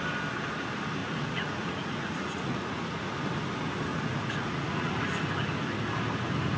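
Cabin noise inside a 2005 MCI D4500CL coach bus: the diesel engine and road noise, steady at first, then growing louder from about halfway through as the coach gets under way.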